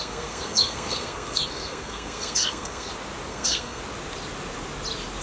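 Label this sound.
insect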